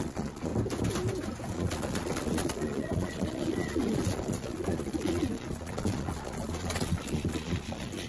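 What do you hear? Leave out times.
A flock of racing pigeons cooing together in many overlapping low calls, with scattered light clicks.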